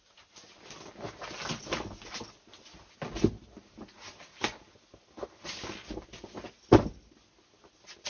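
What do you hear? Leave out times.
Rustling and irregular knocks of a deflated vinyl air mattress being handled in a car's boot.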